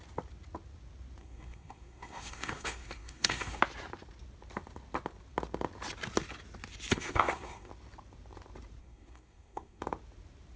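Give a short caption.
Pages of a paper booklet being turned by hand, each turn a short papery rustle, coming at irregular intervals with quiet between.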